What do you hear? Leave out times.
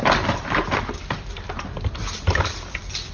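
Groceries being unpacked by hand: paper-carton boxes of chicken broth set down on a stone kitchen counter and a paper grocery bag rustling, heard as a string of light knocks and rustles.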